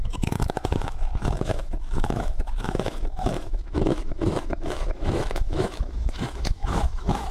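Close-miked bite into a stick of ice dipped in matcha powder, then repeated crunching as the ice is chewed.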